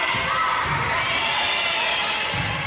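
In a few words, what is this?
crowd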